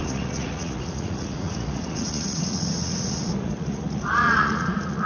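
Dry-country ambience: insects chirring high in on-off spells, then a crow cawing twice near the end.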